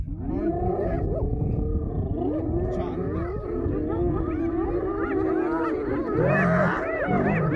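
A pack of spotted hyenas calling all at once in a mass of overlapping wavering whoops, yells and squeals while a lion mauls one of them, the sound of hyenas mobbing a lion at a kill. Near the end the calls get louder and climb higher into giggling cries.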